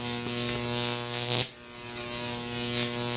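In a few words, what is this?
electric arc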